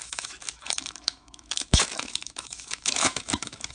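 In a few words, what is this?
card pack wrapper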